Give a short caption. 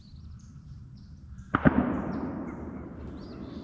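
Birds chirping and trilling over a low steady hum.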